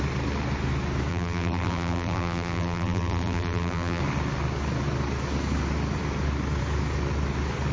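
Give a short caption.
Twin-turbine rescue helicopter with a Fenestron tail fan running on the ground with its rotor turning before lift-off: a steady high turbine whine over the even, low rotor thrum, unchanging throughout.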